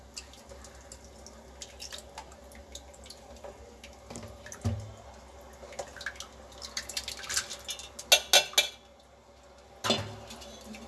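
Soaked tamarind pulp being poured and dripping through a metal mesh strainer into a pan, with clinks and knocks of the strainer and steel bowl against the pan. A few louder knocks come past the middle.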